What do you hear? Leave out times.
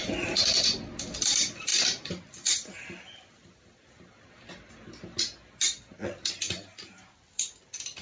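Chain soil pipe cutter squeezing a geode: many sharp, irregular clicks and cracks as the chain bites into the rock's shell under building pressure. The clicking is dense for most of the time, stops.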